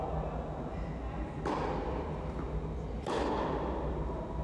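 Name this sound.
tennis racket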